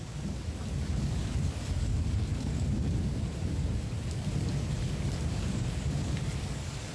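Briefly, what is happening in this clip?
Steady heavy rain.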